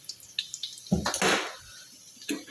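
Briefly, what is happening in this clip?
Chicken nuggets sizzling in hot oil, with scattered spits and crackles, as a silicone spatula scoops them out against a non-stick frying pan.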